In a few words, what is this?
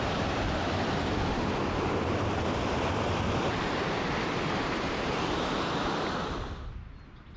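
stream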